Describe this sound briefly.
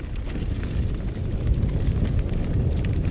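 Mountain bike ridden over a dirt and stony trail, heard from an action camera on the bike or rider: tyres crunching over gravel and the bike rattling, under a low wind rumble on the microphone.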